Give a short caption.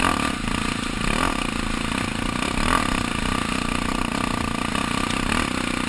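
Dirt bike engine running under throttle while ridden over rough grassy ground, its pitch rising and falling with the throttle.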